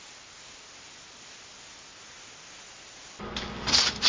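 CNC router spindle running steadily with a faint high whine while a fine end mill cuts. About three seconds in, a stiff brush sweeps chips and dust off the freshly cut fingerboards in several quick, loud scrubbing strokes.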